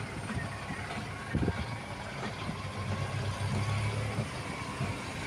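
Engine of a moving road vehicle running steadily with a low hum and road noise, with a single knock about a second in.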